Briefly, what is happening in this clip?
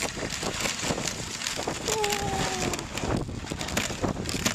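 Dog sled moving fast over snow: the runners scrape and hiss steadily, and the sled knocks and rattles often.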